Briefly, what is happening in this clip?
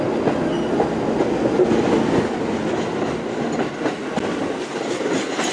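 New York subway train of R46 cars pulling out and running past, with rolling rumble and wheels clacking over rail joints and switches.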